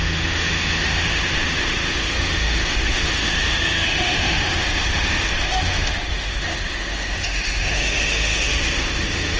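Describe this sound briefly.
Go-kart heard from onboard at racing speed.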